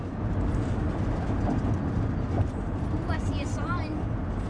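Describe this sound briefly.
Motorhome driving, heard from inside.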